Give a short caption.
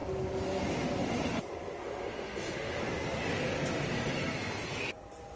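Electric freight trains running past on the track, heard in several abrupt cuts: steady rolling and rumbling of the locomotives and wagons.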